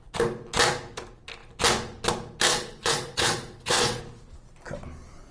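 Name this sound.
cordless drill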